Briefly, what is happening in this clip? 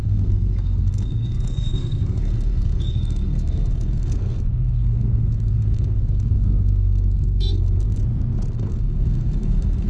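Honda ADV160 scooter's single-cylinder engine running on the move, with wind rumble on the microphone; the engine note rises and falls a little with speed.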